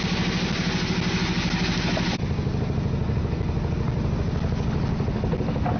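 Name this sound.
boat engine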